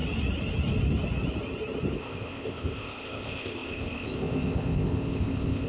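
Thameslink Class 700 electric multiple unit moving slowly along the platform: a steady high electric whine over a low rumble of the train.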